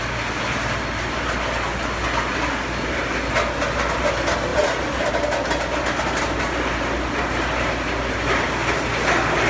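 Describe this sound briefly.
Steady running noise of a snack extrusion production line's machinery.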